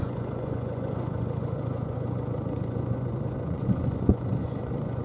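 Steady wind buffeting the microphone, with one sharp knock about four seconds in.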